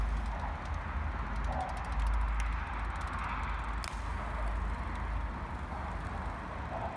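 Road bicycles rolling past with the fast ticking of their freewheels as the riders coast, over a steady low rumble. There is a single sharp click about three and a half seconds in.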